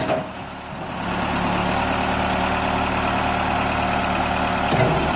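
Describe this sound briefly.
The 3.9-litre four-cylinder turbo diesel of a Case 590 Super L backhoe loader running steadily while the backhoe boom, stabilizers and extendable dipper stick are worked, its note shifting in pitch as the hydraulics take load.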